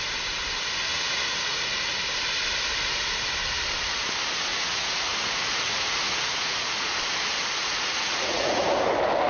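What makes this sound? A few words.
fire hose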